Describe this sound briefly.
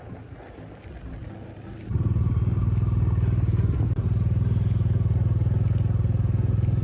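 Scooter ride noise on a rough dirt track, uneven with knocks and rattles.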